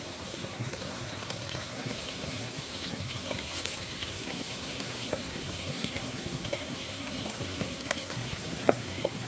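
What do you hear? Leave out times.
Stream water rushing steadily over rocks.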